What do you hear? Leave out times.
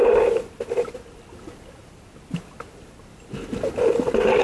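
Muffled underwater sound of water gurgling and bubbling around a submerged camera, with a steady low hum.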